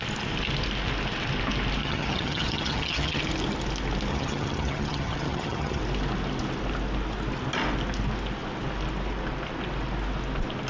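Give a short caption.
Bread pakoras deep-frying in hot oil in a kadai: a steady crackling sizzle.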